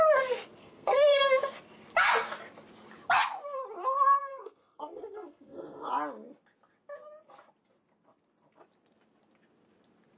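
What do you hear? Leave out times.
A black pug complaining with a mix of sharp single barks and long wavering whines and moans.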